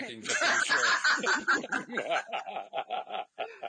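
A person laughing loudly with some speech, the laughter breaking into quick, even pulses in the second half.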